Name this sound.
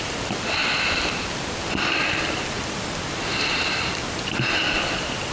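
breathing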